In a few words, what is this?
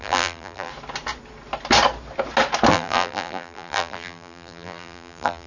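fan parts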